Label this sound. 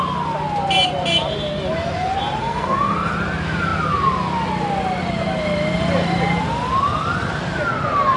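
siren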